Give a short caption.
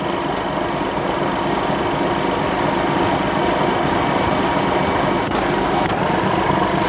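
Ship's engine and machinery giving off a steady drone at sea, constant in pitch and level.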